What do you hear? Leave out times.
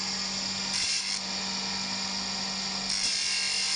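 Surface grinder running, its abrasive wheel grinding a metal ring on the magnetic chuck: a steady motor hum and whine.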